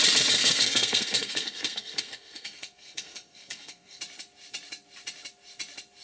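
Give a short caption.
Stuart model beam engine running.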